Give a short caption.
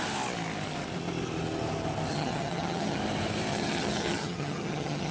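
Engines of several 131cc racing automatic scooters running and revving as they ride past, their pitches rising and falling over one another.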